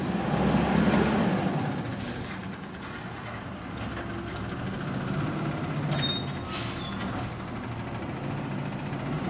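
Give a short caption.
Natural-gas automated side-loader garbage truck at work: the engine runs and revs up as the hydraulic arm cycles, with a long stretch of knocking and clattering as a cart is lifted and dumped into the hopper.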